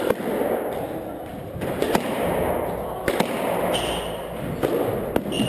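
Squash rally: several sharp smacks of the ball off racquets and the court walls, a second or more apart, ringing in the enclosed court, with short high squeaks of court shoes on the wooden floor.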